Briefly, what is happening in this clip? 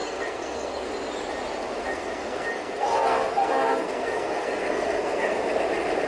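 G-scale model freight trains rolling over garden-railway track, a steady clatter of many cars' wheels.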